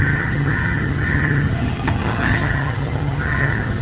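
A bird calling in short repeated calls, three about half a second apart, then two more about a second apart, over a low rumble. A single sharp click comes about two seconds in.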